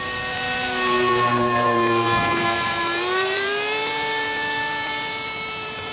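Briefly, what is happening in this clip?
Motor of a small radio-controlled model airplane in flight, a buzzing whine whose pitch rises and falls again and again as it changes speed and distance.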